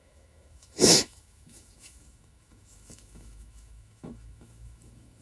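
A single short, sharp burst of breath noise from a person about a second in. Faint rustling and light ticks follow as a checked fabric tie is wrapped and crossed around a small paper card.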